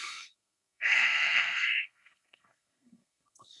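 Audible 'stress breath' (the 'Darth Vader breath'): a man breathing through the nose with the mouth closed and the throat narrowed, as for fogging a mirror. A faint breath at the start is followed about a second in by a stronger hissing breath lasting about a second.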